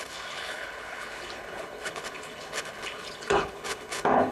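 A thin stream of water poured into a stainless steel pot of stiff water fufu dough, adding a little water to loosen it as it cooks, trickling for about three seconds. Then two sharp knocks near the end, a moment apart.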